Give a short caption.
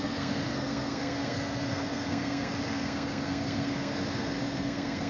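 Gleaner M2 combine running steadily while harvesting corn, its engine and threshing machinery giving a constant drone.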